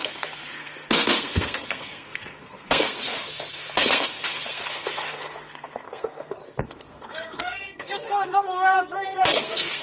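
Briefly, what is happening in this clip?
Small-arms gunfire in a firefight: irregular single rifle shots and quick clusters of shots, each a sharp crack echoing off the surrounding mud walls.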